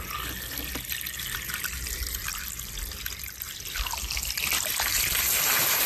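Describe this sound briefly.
Water pouring and splashing onto a die-cast toy car in a muddy patch of grass.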